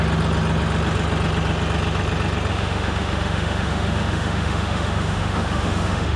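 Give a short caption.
John Deere 5310 tractor's three-cylinder diesel engine running steadily while it works the front loader's hydraulics.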